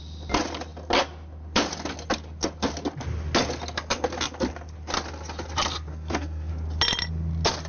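A hatchet chopping into a stacked hi-fi stereo system's casing: a string of irregular sharp blows, roughly two a second.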